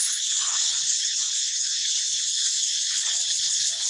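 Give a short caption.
Steady, high-pitched insect chorus hissing without a break.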